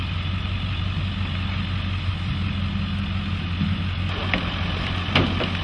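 Pickup truck engine idling steadily, a low even hum, with a few short knocks near the end.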